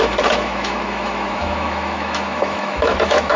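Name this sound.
knocks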